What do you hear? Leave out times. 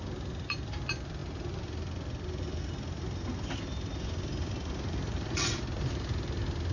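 Steel spatula striking and scraping a flat iron griddle (tawa), chopping fried idlis into pieces.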